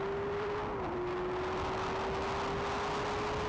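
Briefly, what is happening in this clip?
Benelli TNT 600i inline-four engine accelerating hard, its exhaust note rising and dropping through several quick upshifts.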